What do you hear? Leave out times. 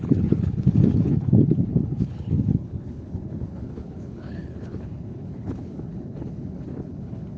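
Car cabin noise from inside a moving car.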